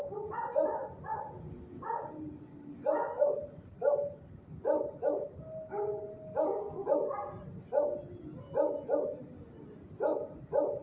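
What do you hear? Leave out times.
Shelter dogs barking over and over in the kennels, short barks coming thick and often overlapping.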